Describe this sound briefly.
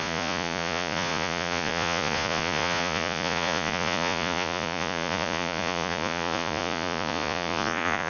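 Rushing white water of a river rapid pouring over rocks.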